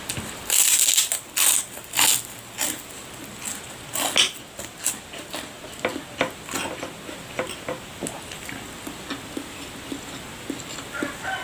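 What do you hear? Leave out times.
Metal spoon clinking and scraping against ceramic plates during a meal, in sharp, irregular clinks.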